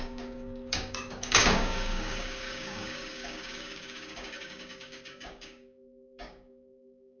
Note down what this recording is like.
El mecanismo del reloj de la iglesia de Sant Bartomeu, a las doce de la noche. En las horas en punto las campanas resuenan dos veces, primero se tocan los cuatro cuartos y la hora; unos instantes después se toca la hora de nuevo, con sus toques correspondientes.